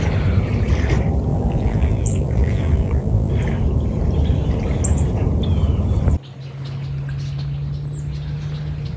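Outdoor ambience with a few short, high bird chirps over a steady low rumble. About two-thirds of the way through, the rumble cuts off abruptly, leaving a quieter background with a faint low hum.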